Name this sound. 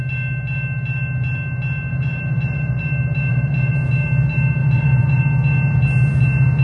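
crossing bell, train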